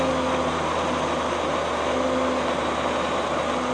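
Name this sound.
aircraft engine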